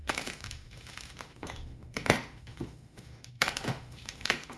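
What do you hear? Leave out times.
Hands crushing blocks of plain gym chalk over a tub of loose chalk powder, the chalk crunching and crumbling as it breaks.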